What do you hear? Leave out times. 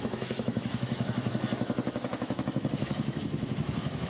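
Chinook tandem-rotor helicopter flying past, its rotor blades beating in a rapid, even pulse over a heavy engine and rotor noise.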